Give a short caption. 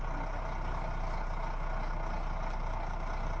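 Steady heavy truck engine sound running evenly without change, not matching the moves of the toy trucks on screen.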